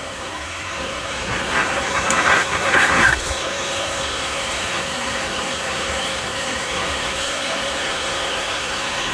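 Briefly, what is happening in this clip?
Shop vac motor running with a steady whine and air hiss.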